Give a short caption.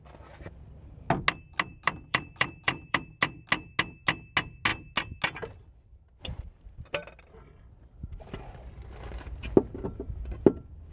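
Rapid metal-on-metal hammer strikes on a van's front steering knuckle, driving it off the old strut.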